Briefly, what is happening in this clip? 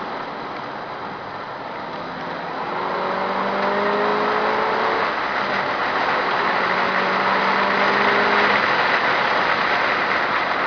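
Subaru Impreza WRX STI S204's turbocharged flat-four engine heard from inside the cabin while lapping a track, under a steady rush of wind and tyre noise.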